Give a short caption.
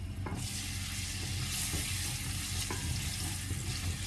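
Minced garlic frying in hot olive oil in a stainless steel sauté pan, stirred with a wooden spatula.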